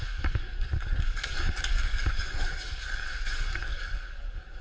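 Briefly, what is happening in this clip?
Indoor airsoft game: scattered sharp cracks and knocks, airsoft guns firing and BBs hitting plywood walls, irregular and in clusters, over a steady hum.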